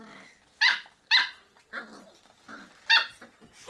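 Beagles play-fighting: a short growl, then three sharp, high barks, two close together about a second in and one more about three seconds in.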